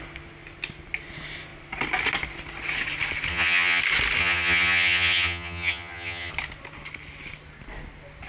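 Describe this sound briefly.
Shoebox packaging handled.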